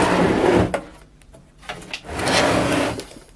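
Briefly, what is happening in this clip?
Irregular clicks, knocks and light metallic clatter of hands working quarter-turn screws and handling the sheet-metal panels of a medical machine's pump assembly as it is freed and lifted out.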